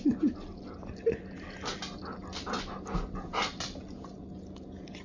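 Chihuahua puppy eating wet dog food from a stainless steel bowl: quick sharp clicks of chewing and licking from about two seconds in, with a few brief dog noises in the first second.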